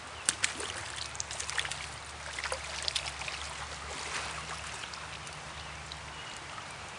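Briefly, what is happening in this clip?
Small stream flowing steadily.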